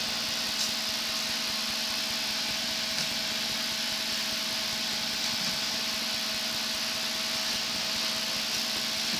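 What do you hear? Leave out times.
Steady electrical hum and hiss from a sewer inspection camera rig, with a few sharp clicks spread through it as the camera head is pulled back along the drain pipe.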